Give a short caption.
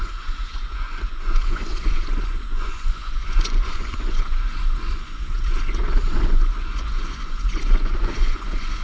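Wind rumbling on an action camera's microphone over water sloshing and splashing around a stand-up paddleboard being paddled on the open sea.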